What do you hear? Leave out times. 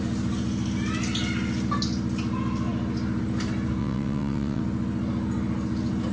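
A steady low mechanical hum with a faint sizzle of bhajias (battered potato slices) frying in a pot of hot oil.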